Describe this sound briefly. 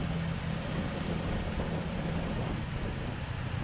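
Honda PCX 125 scooter's single-cylinder engine running on the move.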